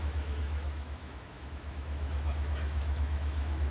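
Diesel locomotive engine idling: a low, steady rumble with an even throb, easing off briefly about a second in.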